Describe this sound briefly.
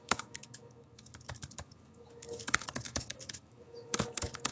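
Typing on a computer keyboard: a few scattered keystrokes, a short pause.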